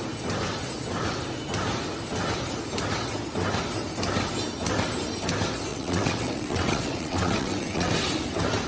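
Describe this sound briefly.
Automatic drawstring bag making machine running, its sealing and cutting heads and pneumatic cylinders clacking in a fast, even rhythm over a continuous mechanical hum.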